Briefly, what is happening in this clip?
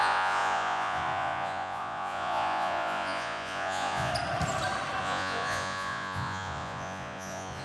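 Volleyball rally in a large, echoing gym: repeated sharp ball strikes and bounces among overlapping players' shouts and chatter.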